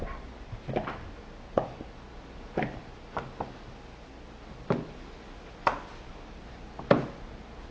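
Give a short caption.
Knife cutting bammy into wedges on a plastic cutting board.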